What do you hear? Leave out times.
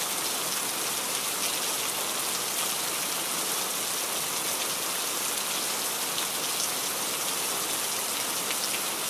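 Steady downpour of rain, an even hiss with faint scattered drop ticks.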